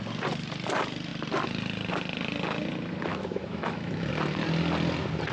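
Footsteps crunching on gravel at a walking pace, about two steps a second, over a steady low hum of a small engine running in the background.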